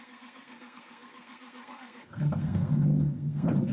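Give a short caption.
Toyota Tundra V8 cold-starting at about −33 °C.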